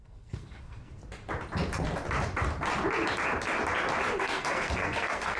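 Audience applauding: a few scattered claps that swell about one and a half seconds in to steady, dense clapping from a small audience.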